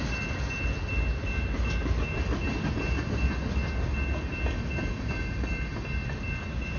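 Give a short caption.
Freight train of centerbeam flatcars and boxcars rolling steadily past, a continuous low rumble of steel wheels on rail.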